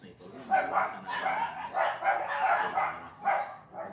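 A dog barking in a quick run of short, loud barks, starting about a second in and going on for about three seconds.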